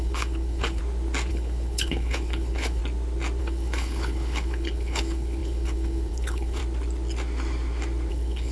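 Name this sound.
chewing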